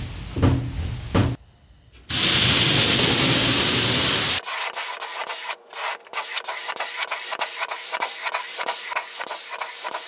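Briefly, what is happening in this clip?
Sanding block rubbed by hand over a car hood in rough scratching strokes.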